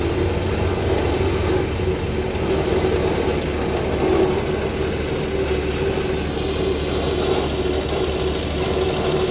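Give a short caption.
Engine of a 5–6 ton tandem road roller running steadily while it compacts an aggregate base, a continuous low drone.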